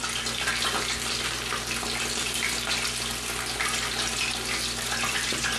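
Cornstarch-coated chicken pieces deep-frying in hot pork lard: a steady sizzle full of fine crackles.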